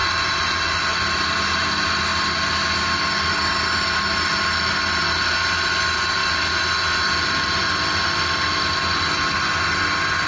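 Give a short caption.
Live-tooling CNC lathe milling the teeth of an aluminum timing-belt pulley with a finishing end mill. It runs steadily under coolant, with an even high spindle whine over a machine hum.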